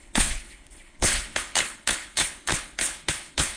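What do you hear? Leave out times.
High-voltage sparks snapping between the two poles of a booster as burning paper is held between them.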